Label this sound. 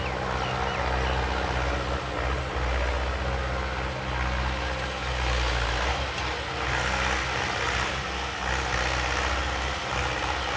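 tractor engine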